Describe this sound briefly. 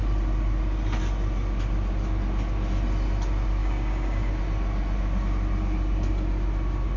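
Steady low machinery hum below deck on a ship.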